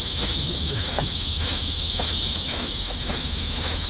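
Steady, dense high-pitched buzzing of a summer cicada chorus, with faint footsteps on a dirt path about twice a second.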